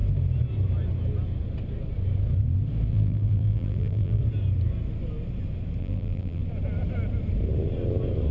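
Honda Civic EK9's four-cylinder engine idling steadily in the staging line, picked up by a camera mounted outside the driver's door.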